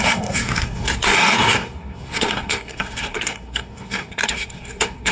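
Blister-packed drill bits being dropped and shuffled in an aluminium tray: a run of irregular plastic clicks and clatters, with one loud knock about a second in.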